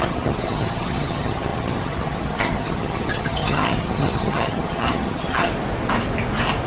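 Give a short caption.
Lay's potato chips crunching as they are bitten and chewed: a scatter of faint, short crackles spread irregularly through the stretch.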